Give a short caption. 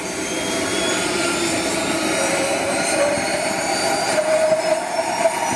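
SWB Mamba model jet turbine starting up.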